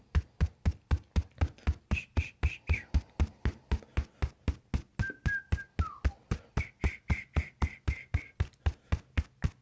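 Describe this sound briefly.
Hands rubbing briskly over the skin of a back.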